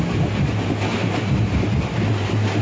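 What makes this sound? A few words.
drumming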